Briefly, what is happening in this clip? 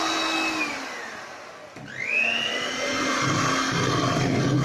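Electric hand mixer running with its beaters in powdered whipped-cream mix and milk.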